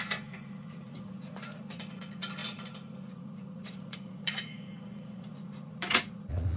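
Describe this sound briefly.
Hand-pumped hydraulic shop press pressing a needle roller bearing into a steel bearing flange: scattered light metallic clicks and knocks as the handle is worked and the parts seat.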